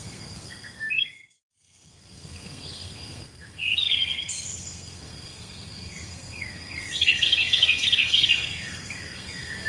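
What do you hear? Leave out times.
Songbirds singing.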